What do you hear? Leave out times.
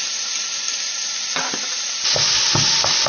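Minced beef and chopped vegetables sizzling in a hot frying pan.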